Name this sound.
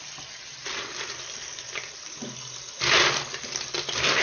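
running water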